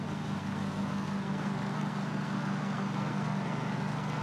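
Cub Cadet XT-series riding lawn tractor running steadily with its leaf-vacuum bagger: an even engine hum under a rushing hiss.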